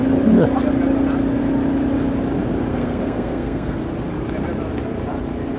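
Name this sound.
drone and rain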